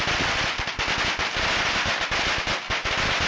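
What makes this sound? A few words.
firecracker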